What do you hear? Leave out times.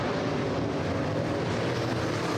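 A field of street stock race cars running at speed on a dirt oval, many engines sounding at once. Their pitch rises and falls as cars pass and move around the track.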